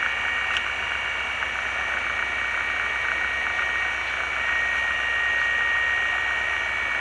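Diamond DA20's piston engine and propeller running at low taxi power, a steady drone heard inside the cockpit, with a steady high whine running through it.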